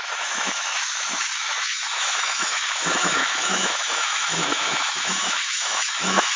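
Carelift ZoomBoom telescoping forklift running while it pushes a stack of hay bales into a dry van trailer, heard as a steady hiss with a faint low hum underneath and one brief click near the end.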